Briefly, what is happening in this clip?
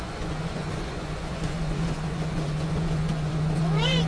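Bus engine running with a steady low hum and road rumble inside the passenger cabin.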